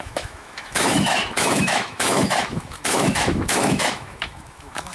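Five close shotgun shots in a quick string, about half a second apart with a slightly longer gap after the third, each followed by a short echo.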